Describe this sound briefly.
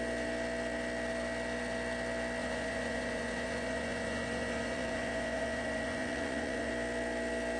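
Harbor Freight Storm Cat two-stroke portable generator running steadily at constant speed, a continuous engine drone with a high whine over it.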